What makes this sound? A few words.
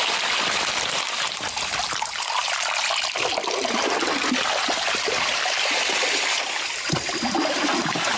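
pouring water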